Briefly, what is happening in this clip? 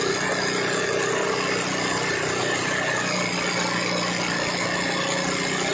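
Sewing machine running steadily, stitching free-hand embroidery on hooped fabric.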